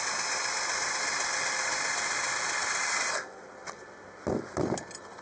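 Cordless drill spinning a wire wheel against a fresh weld on a steel exhaust pipe, brushing it clean: a steady scratchy noise that stops about three seconds in. About a second later come two sharp knocks close together.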